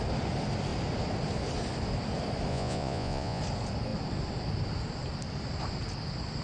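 A steady outdoor insect chorus, one high even drone that does not let up, over a low rumble of background noise.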